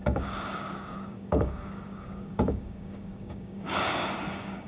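A few faint sharp taps, then a heavy breath out about four seconds in, over a low steady hum.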